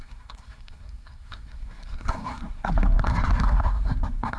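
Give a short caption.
Zipline trolley, shackles and carabiners knocking and clinking against the steel cable.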